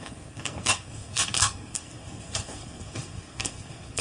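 Discs and their case being handled: a few sharp clicks and taps, the loudest a close pair about one and a half seconds in, with one more near the end.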